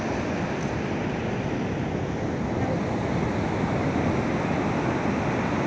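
Ocean surf breaking on a sandy beach: a steady rushing noise with no single wave standing out.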